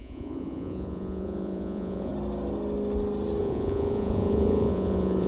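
Huangbo R1001 1/10-scale RC truck's electric motor and gear drive whining as it drives, rising in pitch about half a second in and then holding a steady note.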